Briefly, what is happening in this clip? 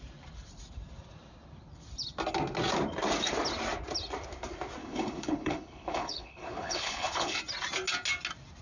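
A long metal strip scraping and rattling against the inside of a sheet-metal downspout as it is worked up the pipe.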